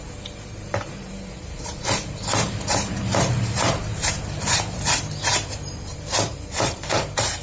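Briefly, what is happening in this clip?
Chef's knife chopping a red onion on a wooden cutting board.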